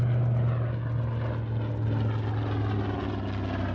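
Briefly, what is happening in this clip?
Grumman TBM Avenger's Wright R-2600 twin-row radial engine and propeller droning loudly as the aircraft flies a low pass.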